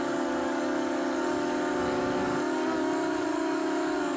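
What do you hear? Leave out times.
EMAX RS2206 2300KV brushless motors and propellers of a multirotor drone in flight, giving a loud, steady whine whose pitch shifts slightly up and down with the throttle.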